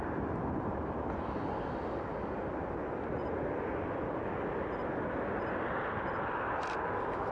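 Bombardier CRJ-900 regional jet on final approach, its two turbofan engines a steady rushing noise that grows a little louder and brighter as the jet draws nearer. A short click near the end.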